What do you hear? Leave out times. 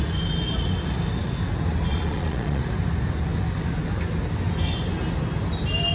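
Steady low rumble of distant city traffic.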